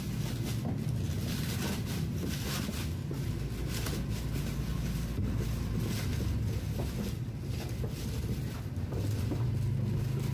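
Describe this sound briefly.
Black plastic wrapping and tape being torn and crumpled off a cardboard box: an irregular string of sharp crackles and rips, over a steady low hum.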